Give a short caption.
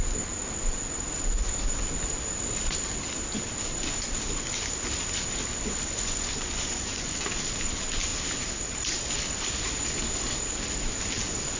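An insect's steady high trill in a night forest, with scattered rustles and clicks of wild boar moving over leaf litter and mud.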